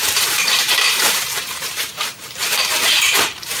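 Plastic wrapping crinkling as plastic-sleeved metal wardrobe poles are handled and unwrapped, with a few light clicks of the poles.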